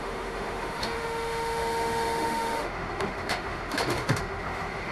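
Electric pump of a farm diesel tank humming steadily, then cutting off about two and a half seconds in. This is followed by several sharp clicks and knocks as the fuel nozzle is hung back in the tank's cabinet, with a tractor engine idling underneath.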